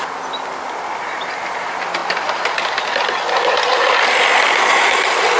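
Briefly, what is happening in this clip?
Model railway locomotive running along garden track, its wheels clicking over the rail joints.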